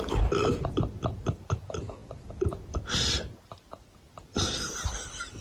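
A woman's near-silent laughter: a run of short gasping catches and throat clicks, then a sharp breath about two and a half seconds in. Soft rustling of a blanket follows about four and a half seconds in.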